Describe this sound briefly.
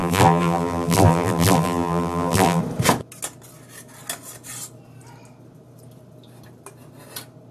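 Kitchen knife chopping vegetables on a wooden cutting board.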